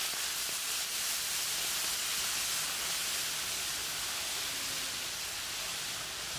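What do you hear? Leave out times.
Mantis shrimp deep-frying in a wok of hot oil: a loud, steady sizzle and hiss.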